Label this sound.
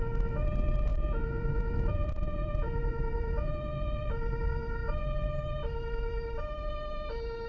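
siren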